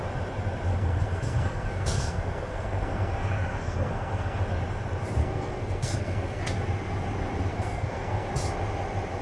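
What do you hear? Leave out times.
Train running along the track, heard from on board: a steady low rumble with scattered sharp clicks.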